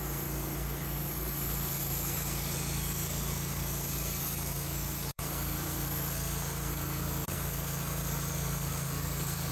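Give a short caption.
Engine of a Wood-Mizer LT15 portable band sawmill running steadily, with an even low pulsing throughout.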